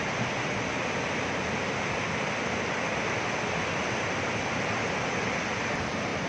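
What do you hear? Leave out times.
The Beas River in monsoon flood, a swollen, silt-laden torrent rushing over boulders: a loud, steady rush of white water that does not let up.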